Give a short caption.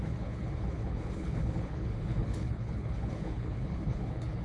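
Cabin sound of a diesel railcar running between stations: a steady low rumble of engine and wheels on the track.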